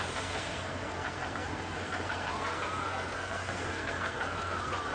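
An emergency vehicle's siren gives one slow wail. Starting about halfway through, it rises for about a second and a half and then glides slowly back down. A steady low hum runs underneath.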